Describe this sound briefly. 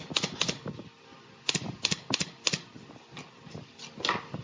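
Workshop clatter: quick clusters of sharp clacks and knocks as pine boards are handled on a concrete floor.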